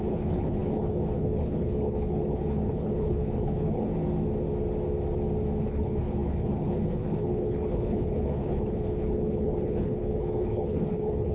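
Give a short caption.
Cessna 172 Skyhawk's piston engine and propeller droning steadily in cruise flight, heard from inside the cabin as a loud, even, muffled hum.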